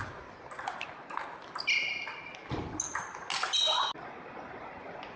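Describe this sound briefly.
Large-ball table tennis rally: the 44 mm ball clicking off the paddles and the table in an irregular run of sharp hits. A few short high squeaks cut in, from sneakers on the wooden gym floor.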